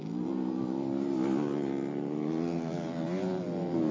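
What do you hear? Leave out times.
Racing motorcycles with standard underbone (bebek) engines revving hard on a dirt track, several engines at once, the pitch climbing and dropping again and again with throttle and gear changes.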